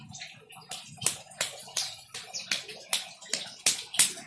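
A small child's hand slapping and patting a ceramic tile floor again and again, sharp pats that come about two or three a second from about half a second in.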